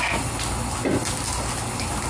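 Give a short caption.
Fish and tomato broth simmering in a wok.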